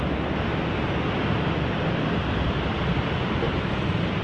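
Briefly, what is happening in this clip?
Steady jet airliner engine noise, an even rushing sound that holds the same level throughout.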